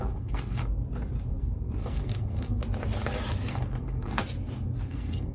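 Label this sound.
paper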